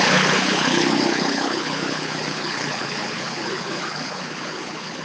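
A motor vehicle's engine running, loudest about half a second in and slowly fading.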